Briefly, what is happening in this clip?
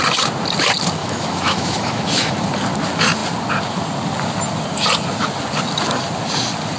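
Two dogs play-wrestling.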